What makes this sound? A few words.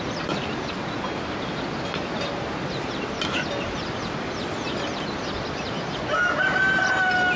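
rooster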